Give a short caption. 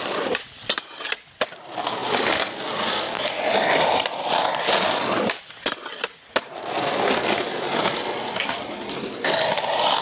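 Skateboard wheels rolling over rough concrete, broken again and again by sharp clacks of the board popping and landing, in several short takes with brief gaps between them.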